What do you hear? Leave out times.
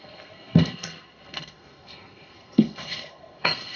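Kitchenware being handled and set down: a few separate clanks and knocks as a stainless steel mixing bowl and whisk are put in place.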